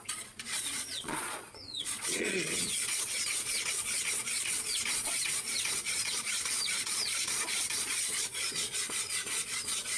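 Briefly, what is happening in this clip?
A large knife blade being sharpened on a whetstone.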